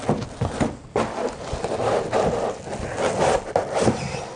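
Rigid polyiso foam insulation board being pushed and pressed into place against foil bubble insulation: irregular scraping and rustling with a few sharp clicks.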